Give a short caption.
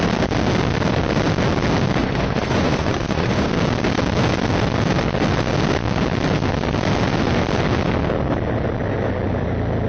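Loud wind rushing over a motorcycle dashcam's microphone while riding in traffic.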